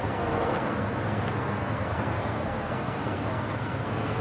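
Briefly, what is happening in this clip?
Passing RORO cargo ship's engine giving a steady low hum, under a continuous rushing of water from its bow wave.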